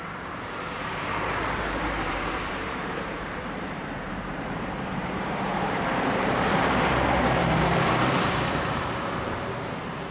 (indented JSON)
{
  "title": "Jilin Rd., Taitung City - In front of the convenience store",
  "date": "2014-09-08 07:36:00",
  "description": "Birds singing, Traffic Sound, In front of the convenience store\nZoom H2n MS+XY",
  "latitude": "22.79",
  "longitude": "121.19",
  "altitude": "13",
  "timezone": "Asia/Taipei"
}